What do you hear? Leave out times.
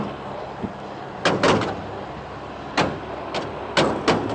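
John Deere diesel tractor running with a rotary cutter (bush hog) on the back.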